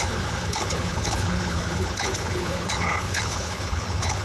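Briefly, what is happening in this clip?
Desktop cutting plotter fitted with a marker pen, drawing PCB traces on paper. Its stepper motors whir steadily as the pen carriage shuttles along the rail and the rollers feed the paper back and forth, with frequent short clicks throughout.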